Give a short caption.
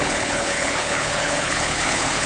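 Straw bedding spreader running, its hydraulically driven rotor shredding a round straw bale and blowing chopped straw out as a steady, loud mechanical noise.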